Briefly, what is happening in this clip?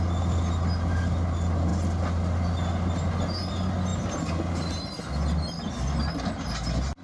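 Heavy diesel engine of an earthmoving machine working under load, a loud steady low drone that dips briefly now and then, with scattered higher clatter.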